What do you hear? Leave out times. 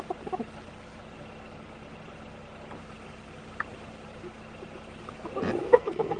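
Spotted hyenas calling excitedly in a clan squabble.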